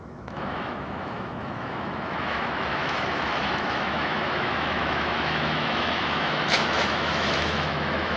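Steady engine noise with a low hum. It comes in suddenly about half a second in, builds over the next couple of seconds, then holds; there is a brief click near the end.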